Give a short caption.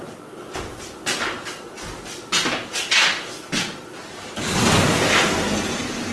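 Handling noise.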